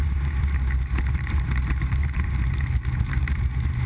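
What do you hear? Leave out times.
ATV engine running with a steady low note as it rides over a dirt trail, with scattered knocks and rattles from the rough ground.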